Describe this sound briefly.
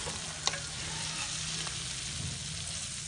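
Pork and ginger sizzling in a metal wok while a metal spatula stirs and scrapes, with sharp clacks where it strikes the pan.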